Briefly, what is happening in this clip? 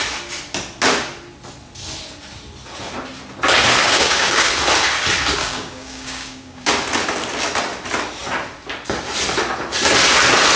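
A sheet of paper crumpled and squeezed between the hands.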